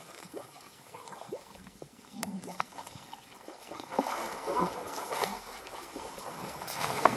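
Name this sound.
water splashing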